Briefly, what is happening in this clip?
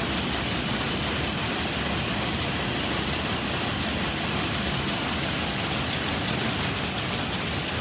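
Many rapier jacquard looms running together in a weaving shed, a steady, dense mechanical clatter of beating and shedding.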